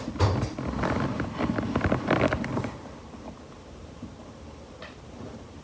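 Light handling noise: a run of soft clicks and rustles from toys being moved on the floor for about three seconds, then quiet with one faint click near the end.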